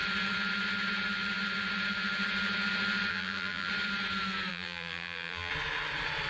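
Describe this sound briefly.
Six brushless motors and propellers of an F550 hexacopter buzzing in flight, heard from a camera on its frame, with a constant high whine on top.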